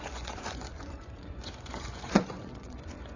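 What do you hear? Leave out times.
Cellophane bags of plastic Plarail track parts crinkling and rustling as a hand flips through them on a hanging rack.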